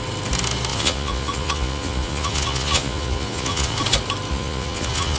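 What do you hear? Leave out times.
Open-frame RepRap-style desktop 3D printer running a print: its stepper motors whine in steady tones as the print head and bed move, with irregular short clicks and ticks.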